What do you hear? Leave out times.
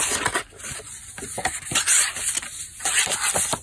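Paper pages of an altered Reader's Digest junk journal being turned by hand: dry rustling and flapping in irregular bursts, with a couple of short pauses.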